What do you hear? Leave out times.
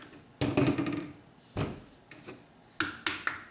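Screwdriver knocking and prying wheel weights off a car wheel's rim: sharp metal strikes coming in quick bursts of several, with pauses between.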